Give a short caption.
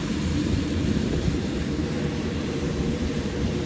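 Pilatus PC-12 single-engine turboprop taxiing at low power: the steady whine of its turbine over the hum of the turning propeller.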